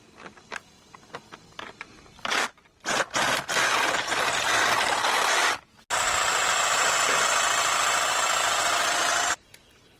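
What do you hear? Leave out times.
Ryobi cordless reciprocating saw cutting through a plastic crate, in several runs.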